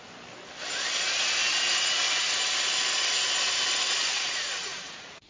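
Electric winch motor of a portable lifter running and turning its steel-cable reel. The whine rises as the motor starts about a second in, holds steady, then falls away and stops shortly before the end.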